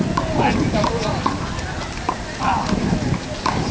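Handball rally: a run of sharp, irregular smacks as the small rubber ball is struck by hand and rebounds off the concrete wall and court, the loudest near the end, with players' footsteps scuffing on the concrete.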